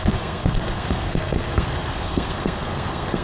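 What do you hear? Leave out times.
Computer mouse clicking irregularly, a dozen or so short sharp clicks, over steady room noise.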